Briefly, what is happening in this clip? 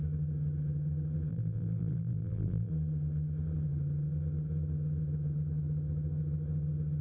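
Storm Drone quadcopter's electric motors and 10-inch propellers, heard close up from the GoPro mounted beneath it.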